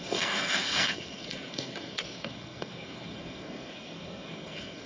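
Rod and baitcasting reel being handled: a brief hiss about half a second in, then several short sharp clicks and taps over the next two seconds, after which only a faint steady background remains.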